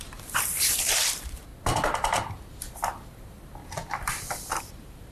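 Packing wrap rustling and crinkling as a monitor stand upright is unwrapped, then a sharp knock about one and a half seconds in and a run of light clicks and taps as the stand's parts are handled, with a last rustle just before it goes quiet.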